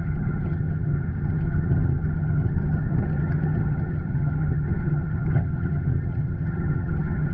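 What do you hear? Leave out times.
2019 Can-Am Maverick Trail 800 side-by-side's Rotax V-twin engine running at a steady speed under way, a continuous even drone with no sharp changes.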